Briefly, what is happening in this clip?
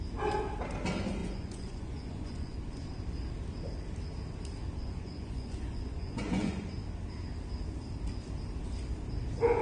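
Insects chirping steadily in a high continuous trill. A few short calls stand out.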